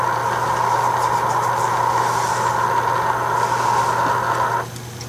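Steady hiss of band noise from a Grundig shortwave receiver's speaker, cutting off abruptly about four and a half seconds in. A low steady hum runs underneath.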